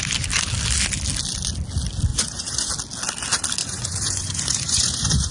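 Dry fallen leaves crackling and crunching as they are crushed and crumbled in a hand close to the microphone, a dense irregular crackle that dies away near the end.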